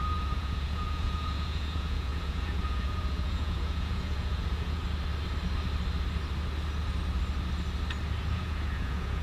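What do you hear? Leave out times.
A heavy vehicle's engine idling with a steady low rumble.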